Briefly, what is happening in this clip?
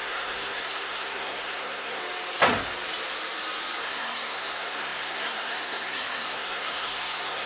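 iRobot Roomba 565 robot vacuum running over a wooden parquet floor: a steady whir of its vacuum motor and brushes, with a few thin steady whining tones.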